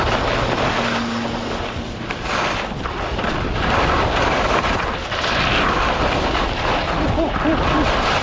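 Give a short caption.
Black Crows Atris skis carving at speed on hard-packed groomed snow.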